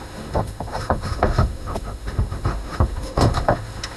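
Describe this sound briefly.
Irregular light clicks and knocks of a tinplate toy lorry's loose metal body and cab parts being handled and turned over.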